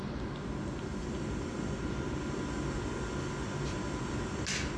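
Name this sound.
boiler room machinery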